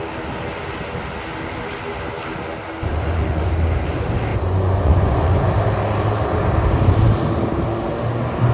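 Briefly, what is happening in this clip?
ATR 72-500 turboprop airliner's engines and propellers running as it taxis, a loud steady propeller drone with a layered hum.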